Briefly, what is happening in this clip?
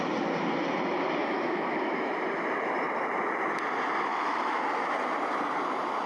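Boeing 737-800's CFM56-7B turbofan engines on final approach, passing low overhead.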